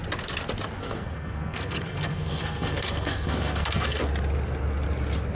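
Small die-cast metal toy cars clinking and rattling as they are handled and shifted in a cardboard box, in scattered short clicks. Under them a low rumble swells from about halfway through.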